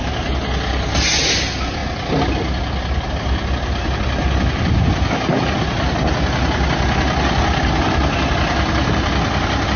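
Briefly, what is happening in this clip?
1996 Volvo WXLL garbage truck's diesel engine idling steadily.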